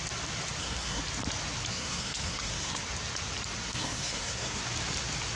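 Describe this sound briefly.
Steady outdoor hiss, like light rain or wind in foliage, with scattered sharp clicks and taps.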